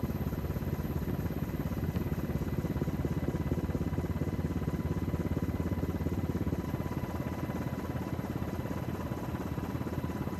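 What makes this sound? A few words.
helicopter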